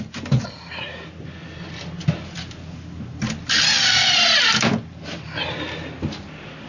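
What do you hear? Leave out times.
Irregular knocking and clattering of wooden hole covers and tools being handled on the fish house floor.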